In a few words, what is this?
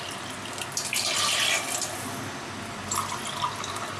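water pouring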